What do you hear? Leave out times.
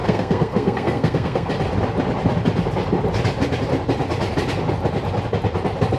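Passenger train coach running at speed, heard from the open doorway: steady rushing of wind and running gear with irregular clattering of the wheels over rail joints.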